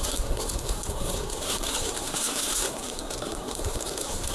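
Small clear plastic bags of diamond-painting rhinestone drills crinkling as they are handled and turned over close to the microphone, an irregular crackle.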